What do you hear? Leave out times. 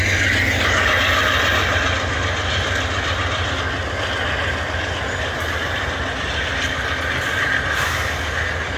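VIA Rail passenger train, a GE P42 diesel locomotive hauling nine passenger cars, rolling past.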